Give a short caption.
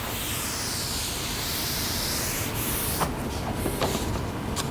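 A sponge rubbing across a chalkboard in repeated sweeping strokes, growing louder as it goes.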